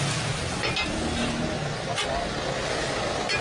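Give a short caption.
Steel griddle sizzling steadily under a bread loaf held down with a handled steel press plate.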